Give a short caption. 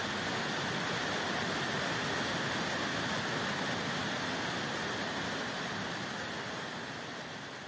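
Rushing water of a mountain stream cascading over rocks and a small waterfall.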